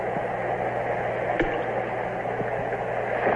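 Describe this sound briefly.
Steady low hiss with a faint hum, broken by three short sharp clicks or knocks.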